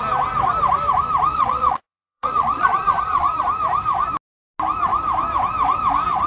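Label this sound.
siren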